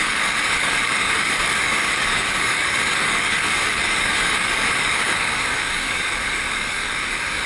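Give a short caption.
Rushing water from the river falls and rapids around a kayak, a steady noisy rush.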